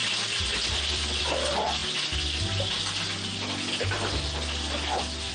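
Steady hiss of pots and pans cooking on a stovetop.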